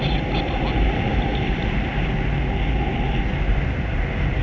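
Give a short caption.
Airflow rushing over the camera microphone of a paraglider in flight: a steady rush with low buffeting and a hiss that flickers in strength.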